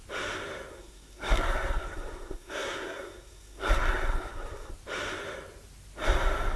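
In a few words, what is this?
breathing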